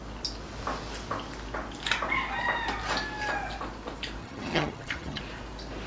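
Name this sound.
rooster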